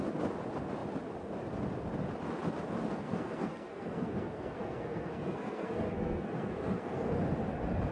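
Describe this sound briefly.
Jet airliner's engines: a loud rushing noise.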